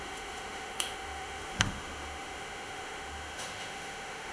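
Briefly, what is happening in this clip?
Scattered computer mouse clicks, three of them sharp and several faint, over a steady electrical hum.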